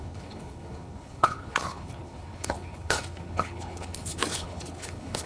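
Pickleball paddles striking a plastic pickleball: a run of sharp pocks at uneven spacing, some loud and some faint, the loudest about a second in, over a steady low hum.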